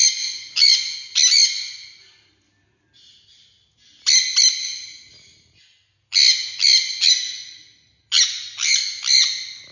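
Sun conures screeching: loud, harsh calls in four bursts of two to four calls each, with short pauses between.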